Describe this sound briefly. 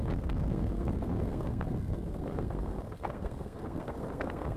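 Wind buffeting the microphone of a handlebar-mounted camera on a road bike moving at speed, mixed with tyre and road rumble, with scattered sharp clicks and rattles from the bike.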